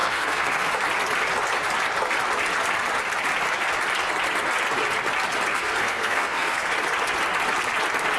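A large gathering of people clapping together in sustained, even applause, a spontaneous show of support.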